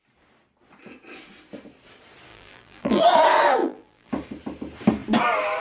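A man's wordless vocal reactions to the sting of a leg wax strip being ripped off: a loud drawn-out cry about two and a half seconds in, then more vocal sounds near the end.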